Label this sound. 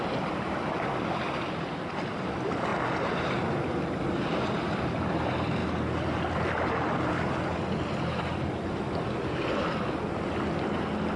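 wind and waves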